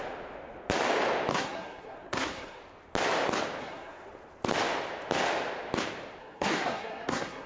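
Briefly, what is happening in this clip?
Firework battery, Albert's Barbie's Boy (48 shots of 20 and 24 mm), firing.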